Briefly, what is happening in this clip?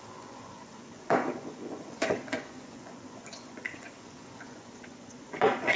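Ice cubes clattering into a glass jug and ringing against the glass.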